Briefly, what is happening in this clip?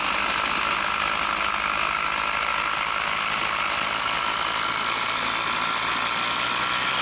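Paramotor engine and propeller running steadily in flight: a continuous engine drone with a steady high tone riding over it.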